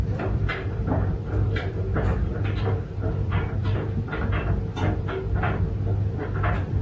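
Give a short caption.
Miele W1 WCR860WPS front-loading washing machine tumbling a wet load.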